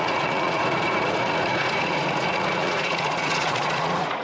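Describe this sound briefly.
Baumalight 3P24 PTO stump grinder's cutter wheel grinding into a tree stump, driven by a John Deere 2038R compact tractor's diesel engine running under load.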